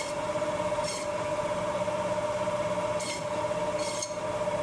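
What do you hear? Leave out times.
Electric meat band saw running with a steady whine, its blade cutting through bone-in goat meat as pieces are pushed through by hand.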